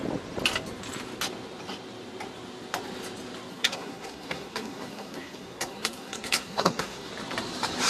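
Irregular light metallic clicks and clinks as a long lug wrench turns the lug nuts off the front wheel of a jacked-up 2002 Honda Civic, with a louder clatter near the end.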